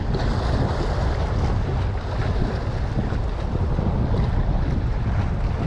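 Strong wind buffeting the microphone over choppy waves washing and splashing against concrete pipe rubble on the shore.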